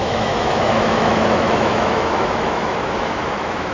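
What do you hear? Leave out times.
An SUV driving past on the road.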